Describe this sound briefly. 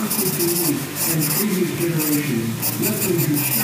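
Pencil writing on sketchbook paper: faint, irregular scratching strokes as words are lettered by hand.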